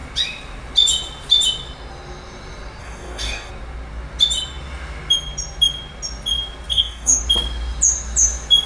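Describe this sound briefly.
European goldfinch singing.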